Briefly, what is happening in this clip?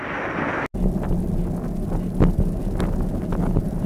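Wind buffeting the microphone of a camera on a moving bicycle, a steady rushing noise.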